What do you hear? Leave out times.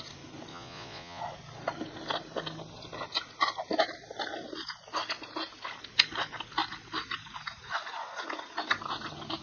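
Close-miked chewing and biting with frequent crisp crunches: a person eating a rice meal with salted fish and raw vegetables.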